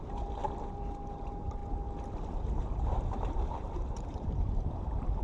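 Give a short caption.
Wind buffeting the microphone and water washing against jetty rocks, a steady rumbling noise.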